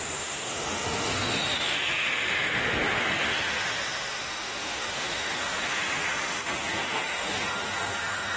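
Milling machine's end mill cutting the top face of an intake manifold, heard faintly as a steady hiss. A falling whine swells and fades about one and a half to three and a half seconds in.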